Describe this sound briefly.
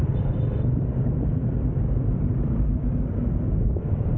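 Steady city street traffic noise heard from a moving bicycle, with a heavy low rumble.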